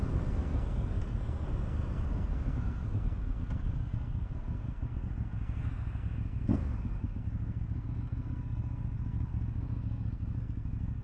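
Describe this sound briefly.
A motorcycle on the move under heavy wind rush on a helmet- or bike-mounted camera microphone.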